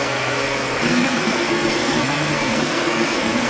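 Creality Ender 3 3D printer printing its first layer. Its stepper motors whine in steady tones that keep jumping in pitch as the print head and bed move, with faint rising and falling whistles as they speed up and slow down. Under it runs the steady whir of the hotend cooling fans.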